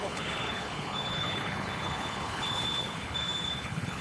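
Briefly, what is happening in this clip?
Hero Splendor Plus motorcycle's 97cc single-cylinder engine running as the bike rides along a road, with steady road noise. A thin high-pitched beep-like tone comes and goes throughout.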